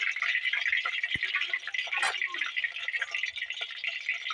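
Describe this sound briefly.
Chicken pakoras deep-frying in hot oil in a kadhai: a steady, dense sizzling and crackling of the oil around the battered pieces.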